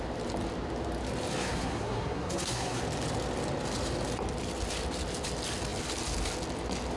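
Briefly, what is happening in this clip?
Steady background hum of kitchen ambience with scattered light clicks and knocks.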